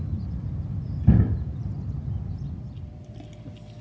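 Low outdoor rumble with a single short thump about a second in, fading toward the end.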